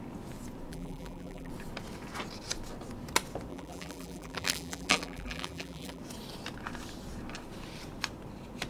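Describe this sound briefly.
Origami paper being folded and creased by hand: faint rustling and crinkling, broken by scattered sharp crackles as the folds are pressed.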